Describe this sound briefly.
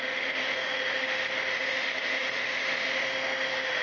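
Ranger EX FPV plane's electric motor and propeller running with a steady whine in flight, heard from the onboard camera over a hiss of rushing air.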